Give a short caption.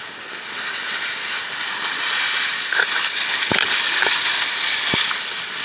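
Class40 racing sailboat planing under sail: a steady rush of water and spray along the hull, with wind on the microphone.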